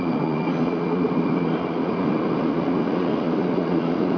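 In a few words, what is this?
metro train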